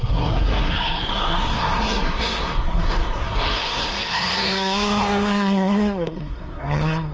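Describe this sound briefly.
Citroën C2 R2 Max rally car's engine revving hard as it slides past on snow, its pitch climbing and dropping with throttle and gear changes.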